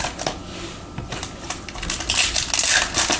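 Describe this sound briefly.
Cardboard trading-card box and its foil Panini Prizm basketball packs being handled: irregular bursts of crinkling and tearing with short pauses between them.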